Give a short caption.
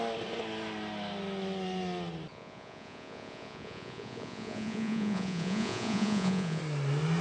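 Peugeot 106 race car's 1600 four-cylinder engine revving hard on a hill-climb course. Its pitch climbs through the gears and drops sharply at the shifts and braking points, heard in several short passes cut together.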